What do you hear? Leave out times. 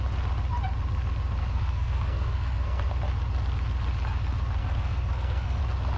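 Pickup truck engine idling, a steady low rumble.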